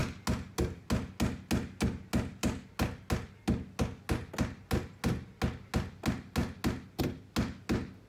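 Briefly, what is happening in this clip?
Hammer driving nails into a window frame.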